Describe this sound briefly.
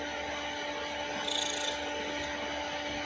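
Long-haired tabby cat purring steadily while its belly and chin are rubbed.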